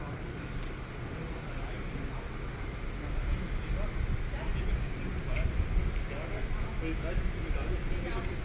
schönfeldsraße 19 rgb., Munich - At the roadside
At the roadside
Munich, Germany, 10 May 2014, 16:24